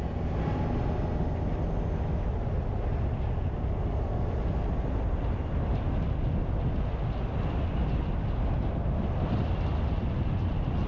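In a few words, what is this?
car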